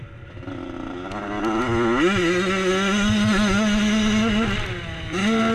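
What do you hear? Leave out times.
Yamaha YZ 85 two-stroke motocross engine under way.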